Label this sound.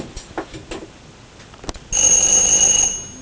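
doorbell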